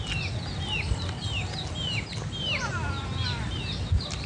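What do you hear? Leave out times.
Rooster crowing a few times with hens clucking in the background, over a small bird's quick falling chirps that repeat steadily throughout.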